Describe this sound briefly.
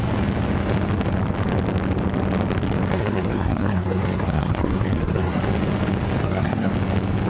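DJI Phantom 2 quadcopter's electric motors and propellers droning steadily, picked up by the GoPro mounted on the drone, with wind noise on the microphone.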